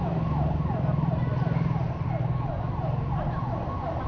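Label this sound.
siren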